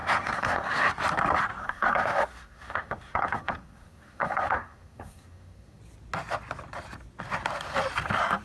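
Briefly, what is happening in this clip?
Thin clear plastic packaging tray being handled as a braided cable is pulled out of it: irregular crinkling and scraping of the plastic with sharp clicks and snaps, broken by short pauses.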